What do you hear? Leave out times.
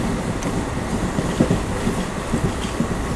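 ICF passenger coach running along the track: a steady low rumble of wheels on rail with irregular knocks and clicks over the rail joints.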